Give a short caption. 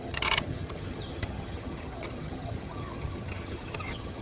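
Bamboo tubes being handled: a few short knocks and scrapes.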